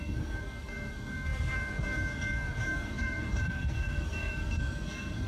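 Railroad grade-crossing warning bell ringing in a steady, even rhythm as the crossing gates lower, over a low rumble.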